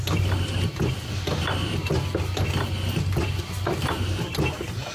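Keyway being cut into a change gear's bore on a metal lathe, the cutting tool stroked back and forth through the bore, a few thousandths per pass. Each stroke gives a sharp scraping click, about two to three a second, over a steady low hum.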